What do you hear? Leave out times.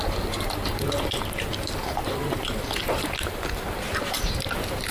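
Close-up chewing and eating of curry with rice: wet mouth clicks and smacks all the way through.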